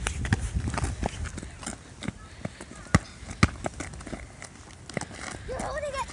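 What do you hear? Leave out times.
A ball being kicked and bouncing on asphalt among children's running footsteps, heard as a scattered series of sharp taps.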